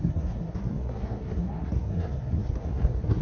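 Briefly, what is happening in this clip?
Running footsteps on a concrete lane in a steady rhythm, over a steady low rumble.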